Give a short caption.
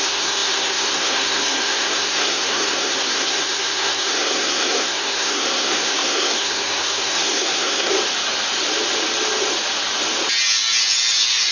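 Belt grinder running while a small steel part is pressed against its sanding belt.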